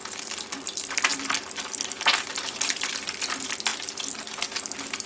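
Flaked steamed short mackerel deep-frying in hot oil in a wok: a continuous high sizzle crowded with quick crackles and pops as the fish fries toward golden and crisp.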